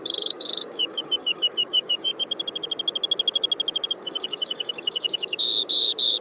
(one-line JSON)
{"title": "Timberline (Brewers) Sparrow", "date": "2011-07-03 10:35:00", "description": "Timberline Sparrow in the Krumholz just off the Scenic Point Trail", "latitude": "48.48", "longitude": "-113.34", "altitude": "1872", "timezone": "America/Denver"}